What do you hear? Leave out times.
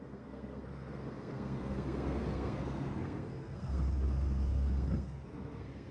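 Bard 3-ton wall-mounted heat pump running steadily in cooling mode: a steady mechanical hum with a low tone.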